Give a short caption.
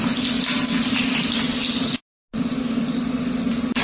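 Oil sizzling steadily in an iron kadai as nuts fry.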